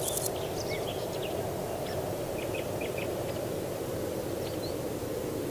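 Steady background countryside ambience with sparse, faint bird chirps.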